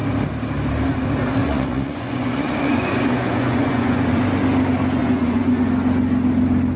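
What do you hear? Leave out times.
Nissan GT-R R35 twin-turbo V6 engines running at low speed.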